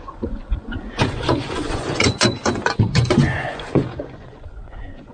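Clicks, knocks and rustling of a small walleye being handled and unhooked in a metal fishing boat, the fish and hands bumping the hull and seat as it is laid on a measuring strip. The handling noise comes as a flurry of sharp clicks and knocks for about three seconds, starting about a second in.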